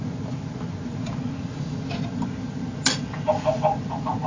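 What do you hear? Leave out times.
Scattered light clicks and taps over a steady low hum.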